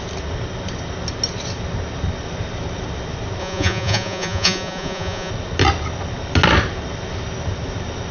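A metal knife clinking and scraping against a ceramic plate and pan as cooked salmon is scraped off. There are a few light clicks in the first two seconds, then four sharper knocks and clatters of dishes, the loudest about seven seconds in.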